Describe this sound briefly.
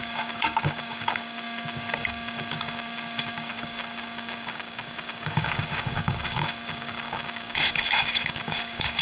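Footsteps crunching over dry stony ground and twigs, in uneven bursts, with a few sharp clicks.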